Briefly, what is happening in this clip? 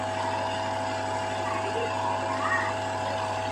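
Electric mixer grinder motor running steadily, its steel jar grinding wet donut batter into a whirling vortex.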